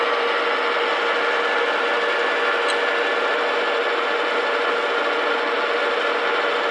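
Metal lathe running steadily, its chuck spinning a steel rod while a threading die in its die stock rides on the rod. A constant hum with a steady whine.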